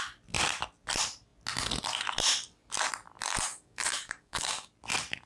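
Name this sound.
crunching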